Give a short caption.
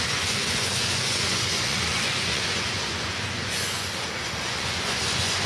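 Freight cars of an empty rock train rolling past steadily, a continuous rumble of steel wheels on the rails.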